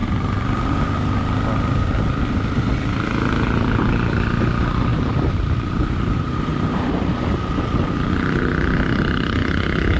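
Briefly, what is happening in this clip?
Motorcycle engine running steadily while riding, with a thin high whine that comes and goes.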